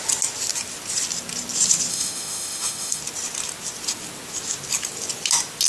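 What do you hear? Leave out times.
Small metal clicks and light scraping as a steel feeler gauge is worked into the exhaust valve gap between the rocker arm and valve stem of a Honda XR70R engine to check the clearance. The ticks are scattered and sharp.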